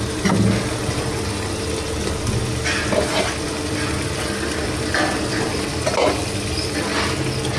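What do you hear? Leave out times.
Marinated fish pieces being laid into hot oil in an aluminium pot, the oil sizzling, with two short louder sizzles as pieces go in and a single sharp tap against the pot.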